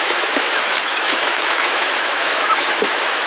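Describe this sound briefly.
Steady rush of flowing river water, with scattered faint ticks.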